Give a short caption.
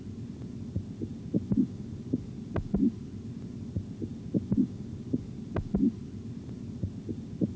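Korotkoff sounds heard through a stethoscope during auscultatory blood-pressure measurement: soft thudding tones with some sharp clicks over a steady low rumble.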